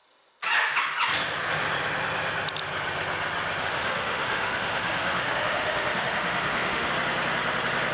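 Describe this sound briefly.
A few light clicks.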